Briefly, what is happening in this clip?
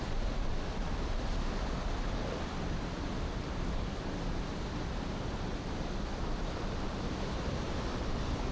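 Ocean surf washing over rocks: a steady rush of breaking waves that swells louder a couple of times.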